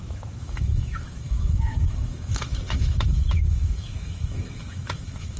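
Outdoor ambience: an uneven low rumble of wind on the microphone, with a run of sharp clicks about halfway through and a few faint bird calls.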